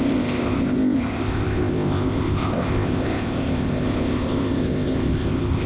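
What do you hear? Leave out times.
Off-road motorcycle engines revving up and down as they accelerate and shift, several engines overlapping without a break.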